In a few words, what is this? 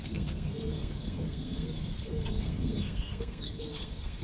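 songbird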